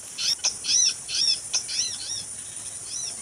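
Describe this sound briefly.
Small songbirds chirping.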